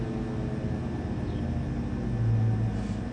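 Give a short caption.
Rotating warning siren winding down.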